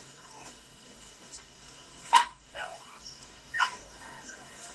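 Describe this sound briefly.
Two puppies play-fighting, giving high squeaky whines and a few sharp yips.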